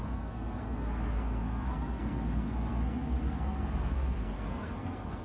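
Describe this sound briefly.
Road traffic: motor vehicles running past on a street, with a steady noisy rumble throughout.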